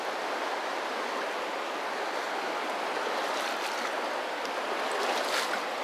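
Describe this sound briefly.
Fast river water rushing steadily over a rocky riffle.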